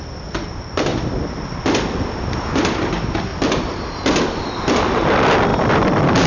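Aerial fireworks shells bursting, a string of sharp bangs about every half second to a second. About four and a half seconds in they give way to a louder, dense, continuous crackling as several go off together.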